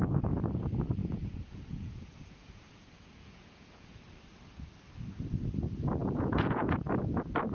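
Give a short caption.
Wind gusting across the microphone in two bouts.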